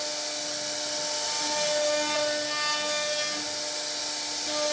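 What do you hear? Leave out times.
CNC router spindle running at a steady whine while its bit carves a relief pattern into a wooden panel, with a high, hissy cutting noise over it.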